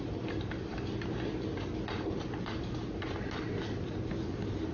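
Scattered faint clicks and taps from a Force FX Elite lightsaber hilt being handled and turned over, over a steady low hum.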